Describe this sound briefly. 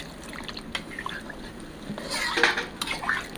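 Metal spatula stirring a watery pumpkin curry in a black iron wok, the gravy sloshing and the spatula scraping the pan.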